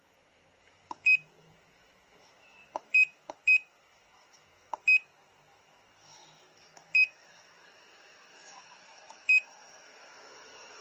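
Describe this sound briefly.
Autel MaxiDiag Elite handheld OBD scan tool beeping at each key press while trouble codes are erased: about ten short, high, identical beeps at irregular intervals, each just after a faint button click.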